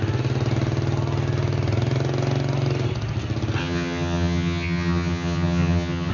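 Small engine running steadily at an even speed, its note changing slightly about halfway through.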